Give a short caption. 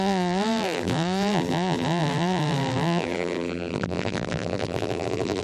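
Gas chainsaw with a dull chain cutting at full throttle through the trunk of a big dead maple.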